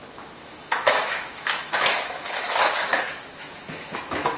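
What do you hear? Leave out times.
A kitten scuffling and pouncing in crinkly packaging.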